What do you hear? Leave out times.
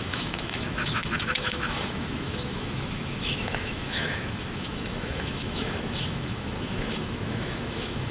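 Fingers rubbing and picking caked dirt off a small dug-up find, heard as scattered soft scratches and clicks.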